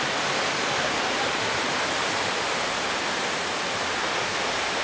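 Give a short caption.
Surf breaking on the shore: a steady, continuous rush of waves with no single crash standing out.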